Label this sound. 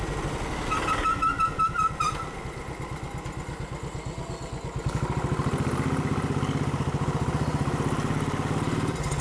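motorcycle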